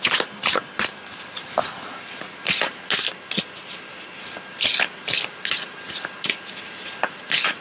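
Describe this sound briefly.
A deck of oracle cards being shuffled by hand.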